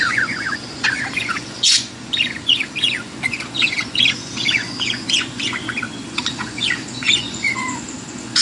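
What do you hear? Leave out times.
Female budgerigar chattering.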